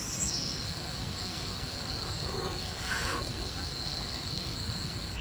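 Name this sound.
insect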